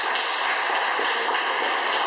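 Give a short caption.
Audience applauding: a dense, steady clatter of many hands clapping at an even level.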